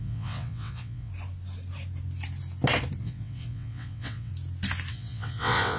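Paper crafting at a desk: light rustles and ticks of cardstock being handled while liquid glue is put on a small card panel, a sharp knock about three seconds in as the plastic glue bottle is set down on the desk, and a brief paper rustle near the end as the panel is pressed onto the card.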